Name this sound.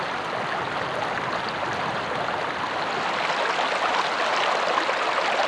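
stream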